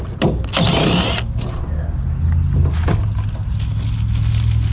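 Sheet-metal panel on a packaged gas unit being worked loose and pulled off: a short scrape about a second in and a click near three seconds. A steady low motor hum runs underneath.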